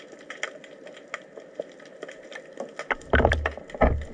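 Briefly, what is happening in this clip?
Underwater sound picked up by a submerged camera: scattered sharp clicks and crackles over a steady hiss.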